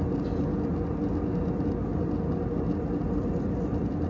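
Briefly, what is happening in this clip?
Cabin noise of a jet airliner in cruise, heard from a window seat: a steady, unchanging rush of engine and airflow noise with a low hum beneath it.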